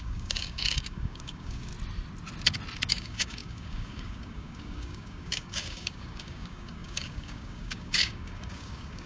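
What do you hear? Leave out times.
Fillet knife cutting along a red drum's backbone and rib cage, with scattered short, crisp scrapes and clicks as the blade works through the tough scales and bone. A steady low rumble lies underneath.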